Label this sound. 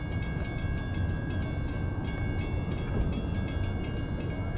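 crossing bell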